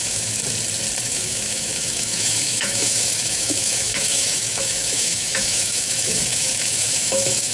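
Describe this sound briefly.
Tofu cubes frying in hot oil in a nonstick electric multi-cooker pot, a steady sizzle.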